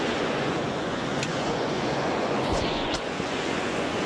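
Sea surf breaking and washing over a rocky shoreline, a steady rushing noise, with a few sharp clicks in the middle.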